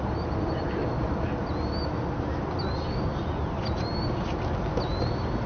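A steady outdoor rumble with a faint, short rising chirp repeated about once a second.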